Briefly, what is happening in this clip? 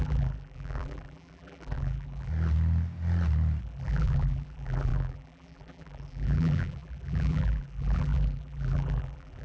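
Purerehua, a Māori bullroarer with a rimu wood blade on nylon cord, whirled on a long handle.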